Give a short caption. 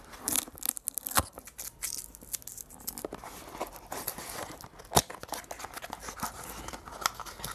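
Hands opening the packaging of a selfie stick: irregular tearing, crinkling and rustling, scattered with sharp clicks.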